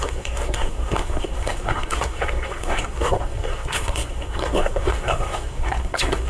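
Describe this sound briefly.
Close-miked chewing and crunching of a mouthful of rice with kimchi, many small wet clicks from the mouth.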